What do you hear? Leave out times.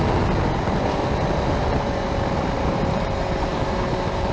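Aprilia Tuono V4R's V4 engine ridden hard.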